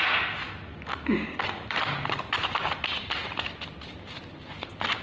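Tarot cards being shuffled by hand: many quick, irregular soft clicks and slaps as cards drop onto and tap against the deck.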